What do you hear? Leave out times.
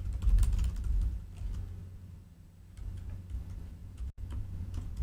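Computer keyboard typing in quick, uneven runs of keystrokes, faint throughout.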